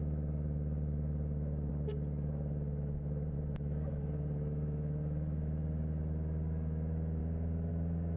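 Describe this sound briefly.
Honda CBR650F's inline-four engine running, held at a steady engine speed the whole time.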